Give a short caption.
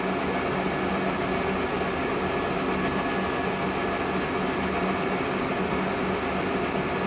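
Milling machine running at a slow spindle speed.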